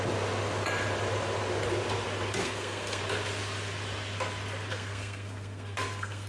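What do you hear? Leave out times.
A steady hiss with a low hum.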